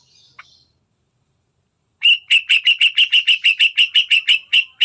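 Yellow-vented bulbul calling: a fast run of about twenty loud, sharp, identical notes, around six a second, starting about one and a half seconds in and spacing out slightly near the end.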